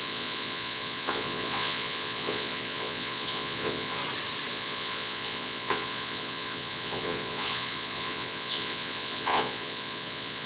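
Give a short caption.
Chicken cubes sizzling in hot oil in an aluminium pressure cooker, frying until lightly browned, with a slotted metal spatula stirring them and now and then clicking and scraping against the pot.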